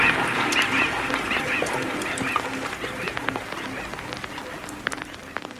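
Birds calling in quick repeated honking notes, several a second, growing fainter until they fade out at the end, with a few light ticks.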